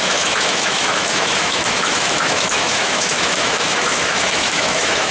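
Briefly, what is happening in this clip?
Steady rain falling, with many individual drops ticking on surfaces close by.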